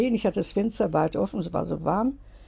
Irmgard Fatheuer sits with us at her favorite window place overlooking the huge trees in the garden behind the church. Irmgard was born in this house in 1926 and has lived here ever since. Listening to the birds and the wind in the trees, she tells us about the sounds she can still hear in her memory, like her father working in the bakery downstairs… One sound features strongly, and comes in live… (it’s the traditional call for the prayer called “Angulus” in the Catholic Church; it rings at 7am, 12 noon and 7 pm)
Wir sitzen mit Irmgard Fatheuer an ihrem Fensterplatz und blicken in die grossen Bäume des Kirchgartens. Irmgard ist 1926 in diesem Haus geboren… Geräusche aus der Erinnerung mischen sich ins Jetzt. Es gibt unendlich viel zu erzählen…
recordings and more info: